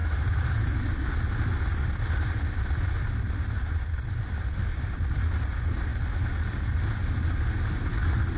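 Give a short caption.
Yamaha Ténéré adventure motorcycle engine running steadily at cruising speed, heard from the rider's position with wind rushing over the microphone.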